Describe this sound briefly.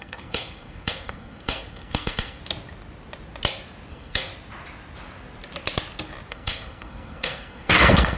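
Ratchet and pawl of a hand-lever rack-and-pinion puller clicking in quick runs as the lever is pumped, slowly loading 3D-printed test rings to the breaking point.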